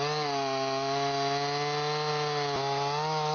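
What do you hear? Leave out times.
Two-stroke Stihl chainsaw revving and cutting through a thick fallen tree trunk, its engine pitch rising and falling as the chain bogs in the wood.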